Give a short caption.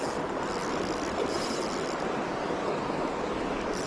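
Steady rush of a shallow mountain river running over stones, with short spells of faint, higher whirring from a spinning reel being wound in.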